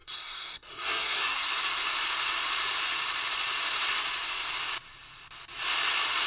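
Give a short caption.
QFX R-35 portable radio's speaker hissing with shortwave static while being tuned.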